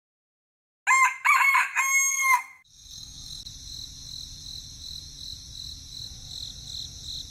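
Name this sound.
rooster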